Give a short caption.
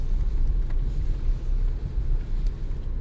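Car heard from inside the cabin.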